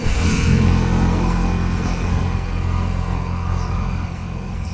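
A motor vehicle passing on a nearby road, loudest about a third of a second in and then fading away steadily, over a low engine hum. A few faint, short high chirps sound now and then.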